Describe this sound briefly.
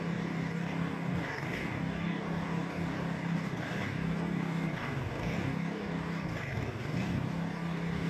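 Small engine driving the hydraulic pump that raises a lowbed trailer's loading ramps, running steadily under load.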